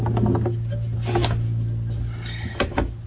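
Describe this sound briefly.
Scattered metallic clicks and knocks from a bench-mounted, hand-cranked ring roller being adjusted and a flat steel bar being handled in its rollers, over a steady low hum.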